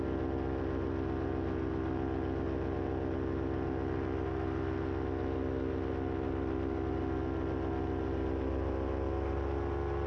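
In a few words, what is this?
paramotor engine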